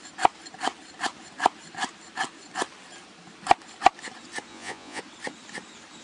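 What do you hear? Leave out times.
Large heavy knife chopping lemongrass and leafy greens on a thick round wooden chopping board.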